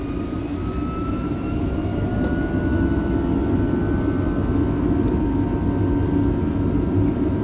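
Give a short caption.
An airliner's jet engines heard from inside the cabin, spooling up for takeoff.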